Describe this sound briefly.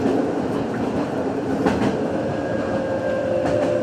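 Electric commuter train running on the rails: a steady rumble of wheels on track with scattered clicks.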